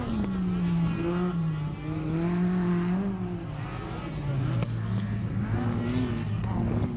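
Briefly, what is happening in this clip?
Autocross special race car's engine revving hard on a dirt track, its pitch rising and dropping again and again as it accelerates, lifts and shifts through the corners.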